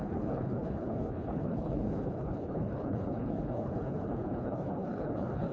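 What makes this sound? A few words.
river rapids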